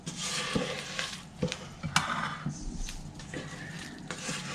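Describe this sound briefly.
Silicone spatula scraping thick apple bread batter out of a stainless steel mixing bowl into a glass loaf pan: faint, irregular scrapes and dabs.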